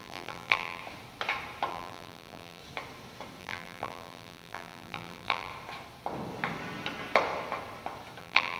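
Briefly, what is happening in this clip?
Wooden spoon knocking and scraping against a steel frying pan while stirring mashed potato in butter.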